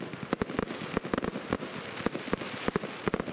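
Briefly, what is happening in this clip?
Professional fireworks display firing continuously: a dense, rapid run of bangs and crackles from bursting fireworks, with no break.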